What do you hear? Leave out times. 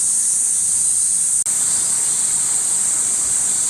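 Chorus of summer cicadas: a steady, loud, high-pitched buzz that does not let up.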